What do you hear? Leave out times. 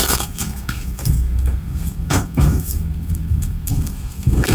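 Sticky slime being stretched, pulled apart and kneaded between fingers, giving off irregular sharp crackles and pops.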